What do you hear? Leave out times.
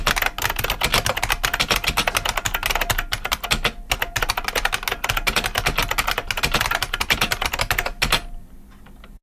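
Fast, continuous typing on an IBM Model M13's buckling spring keys.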